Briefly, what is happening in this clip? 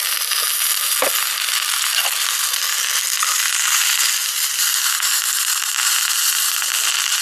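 Jingisukan mutton sizzling and crackling in a hot pan.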